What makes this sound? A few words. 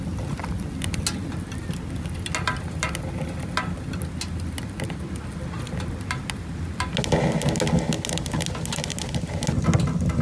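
wood fire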